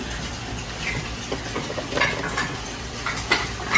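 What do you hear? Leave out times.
Crab legs sizzling on a gas-fired grill.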